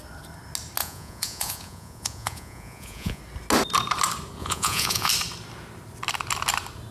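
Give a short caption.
Hands handling a plastic remote-control toy snake and its parts: scattered sharp clicks and taps.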